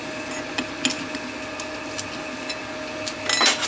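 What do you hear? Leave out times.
Small metal lathe running steadily, its chuck spinning a sharp drill to cross-drill a brass part.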